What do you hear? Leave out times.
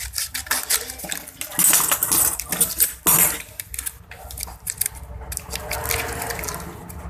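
Light metallic clicks and taps from small hand tools worked against a rewound electric motor armature.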